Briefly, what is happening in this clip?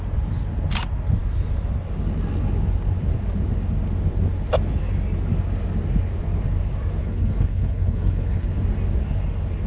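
Steady low rumble aboard a large bulk carrier at sea.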